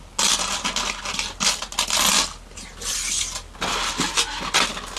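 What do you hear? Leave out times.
Vintage Meccano metal parts clinking and clattering as they are handled and set down on a table.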